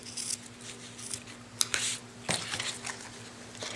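Scissors snipping off the end of a narrow stitched ribbon: a faint, sharp snip near the middle, among quiet rustles of ribbon and card stock being handled.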